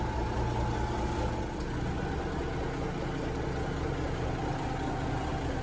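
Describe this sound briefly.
Caterpillar 3406 inline-six turbo diesel in a Peterbilt 359 firing up and running through 8-inch chrome straight-pipe stacks. It catches abruptly and runs loud.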